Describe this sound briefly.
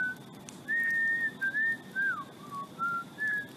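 A man whistling a slow tune through pursed lips: a string of single clear notes, some held and some sliding downward.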